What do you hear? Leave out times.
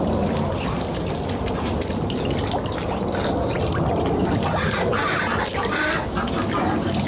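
White domestic ducks dabbling and splashing in shallow trays of water, with water dripping and soft duck sounds.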